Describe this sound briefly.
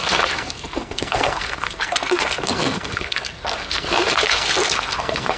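A large hooked fish thrashing and splashing at the water's surface, with irregular sloshing as a man wades through shallow water to land it.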